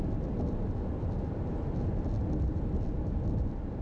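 Steady driving noise of a moving car heard from inside the cabin: low tyre, road and engine noise with no breaks.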